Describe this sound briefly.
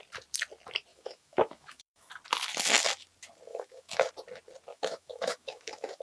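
Close-miked chewing of a soft bread-roll sandwich with ham: steady wet mouth clicks and smacks.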